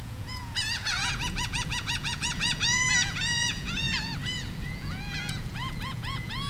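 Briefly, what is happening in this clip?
Gulls calling over and over in quick, rising-and-falling series, over a steady low rumble of wind or water.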